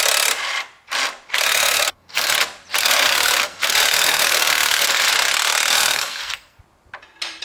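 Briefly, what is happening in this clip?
Cordless impact wrench hammering a nut loose at the top of a coilover strut.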